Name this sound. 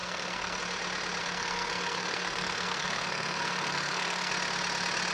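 tractor engine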